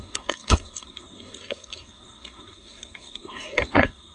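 Knife and hands working on a rabbit carcass on a wooden cutting board: a few sharp taps and clicks in the first second and a louder knock near the end.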